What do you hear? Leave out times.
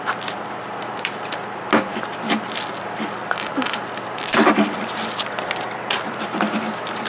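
Plastic blind-toy packaging being peeled, torn and crinkled by hand: irregular crinkles and rips with scattered sharp clicks of hard plastic parts.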